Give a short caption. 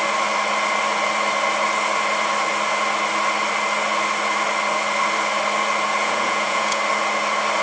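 Hot-air heater blower of an LY 5200 mobile BGA rework station running steadily during an automatic reflow heating profile: a constant rush of air with a low hum and a faint high whine.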